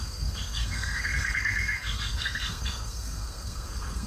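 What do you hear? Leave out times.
Wild birds chirping and trilling in bursts.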